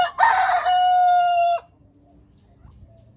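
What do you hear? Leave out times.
Domestic chickens clucking and giving short chirping calls.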